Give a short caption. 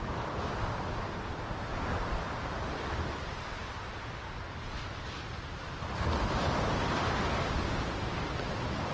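Ocean surf washing in steadily.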